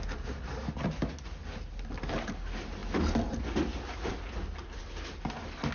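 Cardboard shipping box and plastic-wrapped packaging being handled: irregular rustling, scraping and light knocks as a box is pulled out of a carton.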